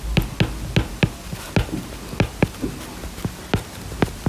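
Stylus tip tapping and clicking on a tablet screen while handwriting words: sharp, irregular clicks about three a second.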